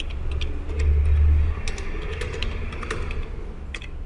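Computer keyboard keys clicking in an uneven run of keystrokes as a sentence is typed, over a low hum.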